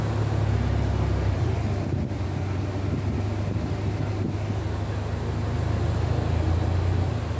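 Vehicle engine running steadily as it drives at low speed, heard from inside the cab as a low, even drone with a haze of road and air noise.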